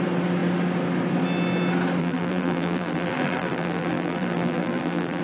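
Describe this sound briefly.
Running noise inside the motor car of a JR Kyushu 817 series electric train at steady speed: rumble from wheels and rails under a steady hum from the traction motors.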